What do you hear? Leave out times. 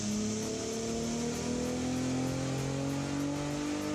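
Toyota 2JZ inline-six in a Supra pulling hard on a chassis dyno, its pitch rising steadily through the rev range.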